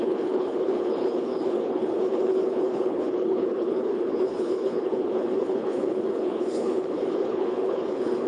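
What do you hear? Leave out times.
Steady road noise inside a car cruising at motorway speed: an even drone of tyres and engine, strongest in a low hum, picked up by a camcorder's microphone on the dashboard.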